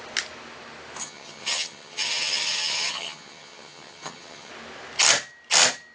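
Hand tools and metal chainsaw parts being handled: a few light clicks, about a second of hissing, then three loud knocks on metal, the last one leaving a short metallic ring.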